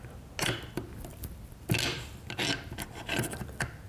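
The bolt and small metal parts of an M5 pump shotgun being worked out of the receiver by hand: a series of light metallic clicks and short scrapes, the loudest about halfway through.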